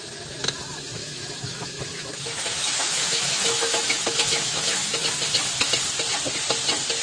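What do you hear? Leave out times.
Food frying in a wok.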